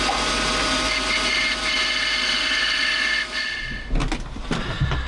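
Milling machine spindle driving a 5 mm M6 tapping drill through a metal bracket, fed gently, a steady motor whine with several tones. It cuts out about three and a half seconds in, followed by a few knocks and clatters.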